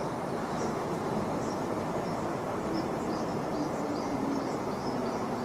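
Outdoor ambience: a steady background rush with many small, high, quick chirps repeating throughout, and a faint low drone in the middle.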